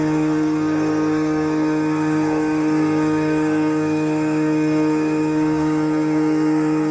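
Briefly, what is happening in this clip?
Desktop CNC router engraving a copper-clad circuit board: the spindle motor runs with a steady, even hum.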